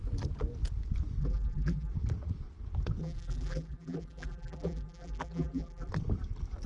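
Small waves lapping and slapping against a fishing boat's hull, irregular light knocks several times a second, over a low wind rumble on the microphone.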